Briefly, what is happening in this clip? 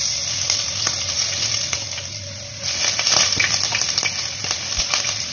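Hot oil sizzling in a nonstick pot as chopped seasonings fry, with the clicks and scrapes of a spatula stirring them.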